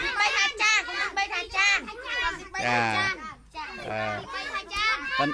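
Many young children's voices speaking and calling out at once, overlapping, with an adult's lower voice briefly about two and a half seconds in and again a second later.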